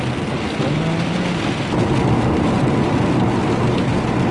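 Car driving on a wet road in rain, heard from inside the cabin: steady tyre and road noise with a low engine hum, and rain on the windscreen.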